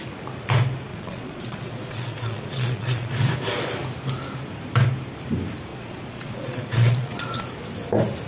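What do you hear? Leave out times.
Kitchen knife slicing raw chicken fillet on a plastic cutting board: soft cutting and rubbing sounds, with three sharp knocks of the blade striking the board.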